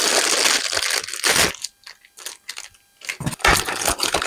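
Plastic bags and foam wrap rustling and crinkling as packed accessories are handled, steady for the first second and a half, then in shorter rustles near the end.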